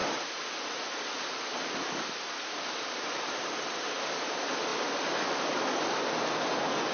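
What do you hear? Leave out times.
Steady rushing air noise from a large drum fan in a workshop, its loudness easing and swelling.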